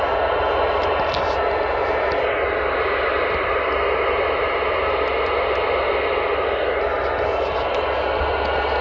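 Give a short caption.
CB radio speaker on lower-sideband receive: a steady rush of band static.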